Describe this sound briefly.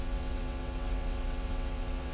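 Steady low electrical mains hum from the sound system, unchanging throughout.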